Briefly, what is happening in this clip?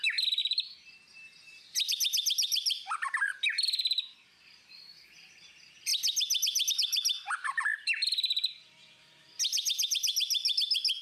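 White-rumped shama (murai batu) singing loudly. It gives long, rapid trills again and again, several ending in a quick falling note.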